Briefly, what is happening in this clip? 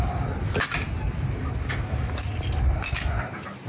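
Split dry firewood logs knocking and clinking against each other as they are set onto a pile, a string of short sharp knocks over a steady low rumble.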